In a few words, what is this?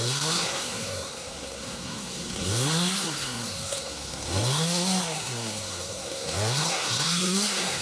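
chainsaw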